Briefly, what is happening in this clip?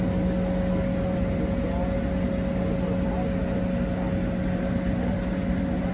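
New Holland combine running, heard from inside the cab as a steady drone with a constant low hum and a fainter higher tone.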